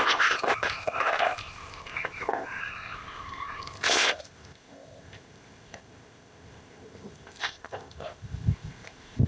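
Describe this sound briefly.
Chopped pig-head meat being washed by hand in a bamboo basket: water poured from a steel bowl, with wet splashing, dripping and squelching of the meat pieces in a string of short sharp splashes.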